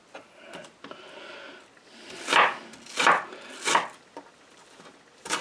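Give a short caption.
Kitchen knife dicing a red onion on a wooden cutting board: sharp knocks of the blade on the board, coming irregularly in short runs of one to four strokes with quieter pauses between.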